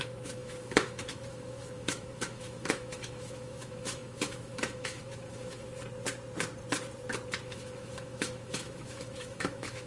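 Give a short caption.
A deck of tarot cards being shuffled by hand, giving irregular soft clicks and slaps of card on card, over a faint steady hum.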